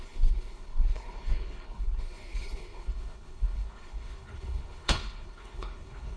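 Dull low thumps of footsteps and handling noise on a handheld camera carried at a walk over carpet, with one sharp click about five seconds in.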